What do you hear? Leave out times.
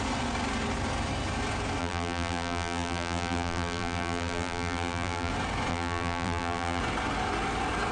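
Diesel engine of a Volvo SD110 single-drum road roller running steadily at close range as the roller drives over a crushed-stone base.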